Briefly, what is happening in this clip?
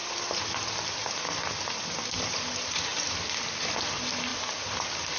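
Chopped onions sizzling in hot oil in a metal karahi at medium heat, still pale before browning, as a spatula stirs them and scrapes against the pan.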